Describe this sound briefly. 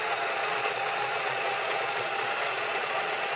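Atlas 80-volt battery chainsaw cutting into a large log: a steady electric motor whine with the sawing noise of the chain in wood.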